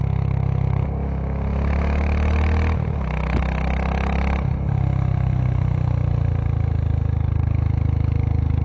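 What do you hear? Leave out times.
Royal Enfield Classic 350's single-cylinder engine and exhaust running on the move, the low exhaust note shifting up and down in pitch several times.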